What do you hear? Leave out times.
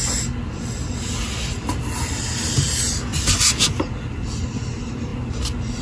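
Cardboard jigsaw puzzle pieces sliding, rubbing and pressed into place on a tabletop, with faint scratchy rustles and a few light taps over a steady low room hum.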